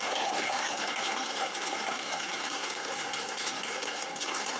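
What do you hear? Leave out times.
Gas-shielded flux-cored arc welding with Eagle 530 FGS build-up wire: a steady, dense crackle and sputter from the arc as a bead is laid on steel.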